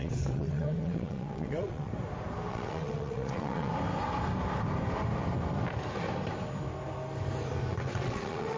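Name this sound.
race car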